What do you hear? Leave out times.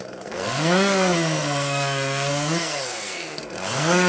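Petrol chainsaw revving in about seven short bursts as it cuts small trees. Each burst rises and falls in pitch, and the saw drops back to a lower idle in between.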